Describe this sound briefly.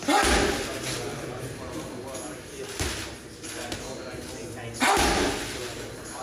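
Gloved hooks landing on a heavy bag: about six sharp thuds.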